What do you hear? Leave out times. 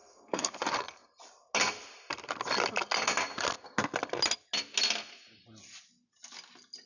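Small loose metal parts clinking and clattering irregularly as they are handled and dropped, with a faint metallic ring.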